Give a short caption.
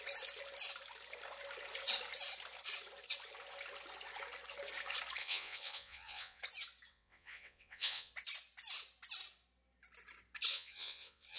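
Water splashing and pouring in a steel basin as a baby monkey is bathed.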